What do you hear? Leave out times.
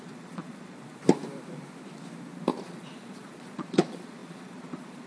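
Tennis rally: sharp pops of rackets striking the ball.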